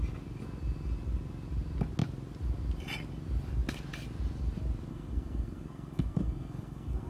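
Small wooden blocks being set down and knocked into place on the ground: sharp wooden clacks, a quick pair about two seconds in, a single one near four seconds and another quick pair later, with a brief scrape between them, over a low, uneven rumble.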